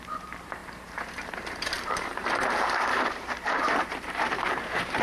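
Mountain bike rolling down a rocky, rooty trail: tyres crunching over stones and the bike rattling in a dense run of clicks and knocks. It grows louder from about one and a half seconds in as the bike comes close.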